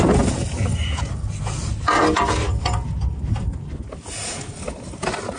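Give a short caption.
Scattered light metallic clicks and scrapes as an oxygen sensor is threaded by hand into the exhaust of a car, from underneath.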